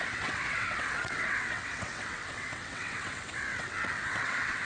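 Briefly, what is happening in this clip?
A dense, continuous chorus of birds calling, with frequent sharp taps of a football being juggled on the feet.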